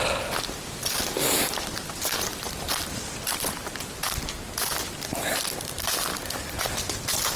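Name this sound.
footsteps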